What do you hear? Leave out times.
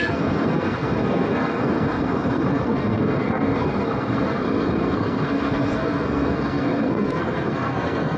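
Motorcycle engine running steadily while under way, over a steady rush of road and air noise.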